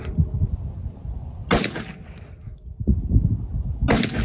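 Two shots from a Kel-Tec PMR-30 .22 Magnum semi-auto pistol, about two and a half seconds apart, each a single sharp crack.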